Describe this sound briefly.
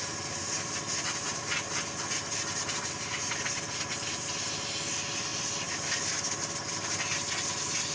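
Compressed-air spray gun hissing steadily as silver chrome solution is sprayed onto a steel wheel, over the steady hum of an air compressor running.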